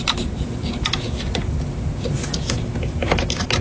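Light, irregular clicks and ticks of a disassembled 800K floppy drive mechanism, metal and plastic parts knocking together as it is handled, with a few more clicks close together near the end.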